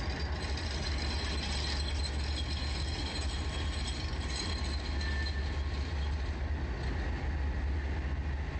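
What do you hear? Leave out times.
CSX diesel locomotive moving slowly while coupling up, its engine giving a steady deep rumble.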